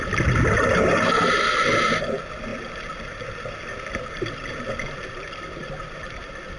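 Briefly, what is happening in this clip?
Scuba diver's regulator underwater.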